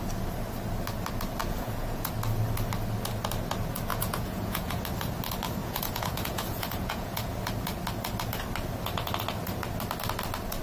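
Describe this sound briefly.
Small keys of an i8 mini wireless keyboard clicking as they are pressed quickly and repeatedly with the thumbs.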